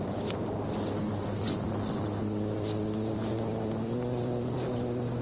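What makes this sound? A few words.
RC plane motor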